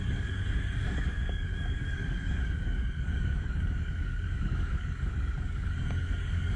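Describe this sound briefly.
Triumph three-cylinder motorcycle engine running at low road speed, heard from the rider's camera with a steady low rumble.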